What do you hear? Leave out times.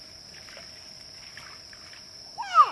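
Insects trilling steadily on one high note.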